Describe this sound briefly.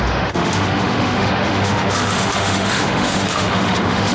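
A steady low hum and rushing noise, like a running fan or motor.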